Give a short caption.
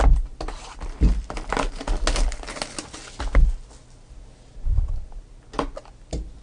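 Plastic shrink-wrap being torn and crinkled off cardboard trading-card boxes.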